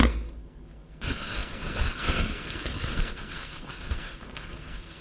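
A steel chisel set down on the bench with a single sharp knock, followed about a second later by a few seconds of crackly, scratchy rustling that stops abruptly.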